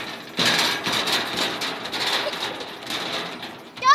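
Outdoor background noise with a pigeon cooing.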